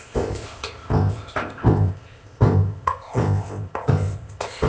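Steel spoon scraping and knocking against a steel bowl as thick yogurt is scooped out into a steel pot, with a sharp tap about twice a second.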